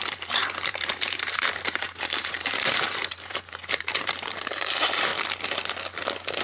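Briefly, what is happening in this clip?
Packaging being opened and handled by hand: continuous crinkling and rustling with sharp crackles as the wrapping is pulled apart and a t-shirt is taken out.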